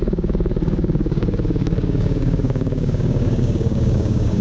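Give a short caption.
Sikorsky S-76C helicopter flying overhead and away, its rotors and twin turbines running with a sound that sweeps up and down in pitch as it passes.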